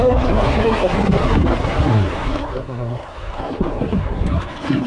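Water splashing and churning heavily as a man moves and thrashes chest-deep through it. About two and a half seconds in it eases to lighter sloshing with a few low knocks.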